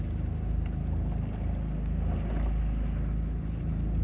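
Outboard motor of a small boat running steadily, a constant low drone.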